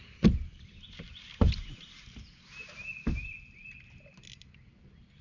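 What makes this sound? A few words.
boat deck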